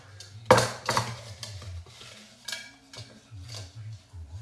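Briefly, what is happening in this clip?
A few sharp clicks and clatters of hard objects being handled.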